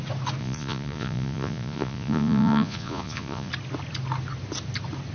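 A person eating pickled chicken feet: sharp crunches and mouth clicks from chewing, with one short voiced hum about two seconds in. A steady low hum runs underneath.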